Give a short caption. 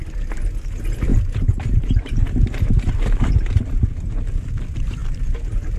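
Specialized Stumpjumper Evo mountain bike riding down a rocky dirt trail: tyres crunch over dirt and loose rock, and the bike rattles and knocks over a steady low rumble.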